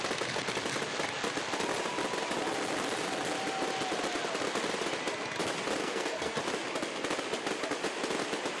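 Fireworks going off in a dense, unbroken barrage of rapid bangs and crackling, with a faint thin whistle in the middle.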